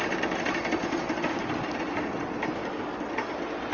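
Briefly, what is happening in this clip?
BNSF diesel freight train running across a steel railway bridge: a steady engine hum with scattered light clicks and rattles from the wheels and cars.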